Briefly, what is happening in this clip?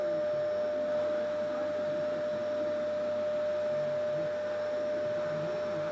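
Vacuum cleaner running steadily with a constant high motor whine, its brush nozzle being worked over a Labrador's fur.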